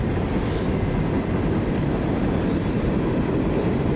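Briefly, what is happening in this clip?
Norfolk Southern freight train of open hopper cars rolling past: a steady rumble of wheels on rail, with a few faint clicks over it.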